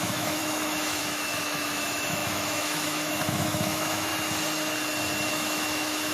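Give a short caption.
Electric hand mixer running steadily at low speed, its beaters whirring through a batter of eggs, sugar and ovalet in a plastic bowl, with a constant motor hum.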